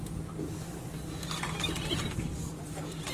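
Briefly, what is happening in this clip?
Accurate Valiant 500 conventional fishing reel being cranked under heavy load from a big tuna.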